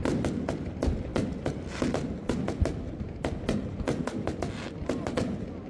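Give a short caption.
Fireworks display.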